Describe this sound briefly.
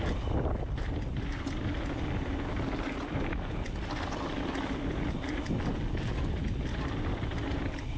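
A Specialized Stumpjumper full-suspension mountain bike ridden fast down a dirt trail, with wind buffeting an action camera's microphone. Tyre noise runs underneath, along with a constant clatter of small knocks and rattles from the bike over rough ground.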